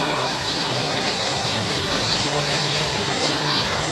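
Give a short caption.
Outdoor ambience: a steady hiss of background noise with small birds chirping now and then, and a low engine hum through most of it.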